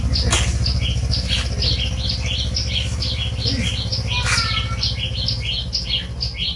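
Small motorbike engine running at a low putter as it rides away, fading toward the end. A bird chirps in quick repeated notes over it.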